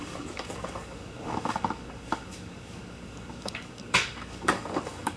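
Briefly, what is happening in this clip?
Scattered clicks and knocks as an oven rack is pushed in and the oven door is shut.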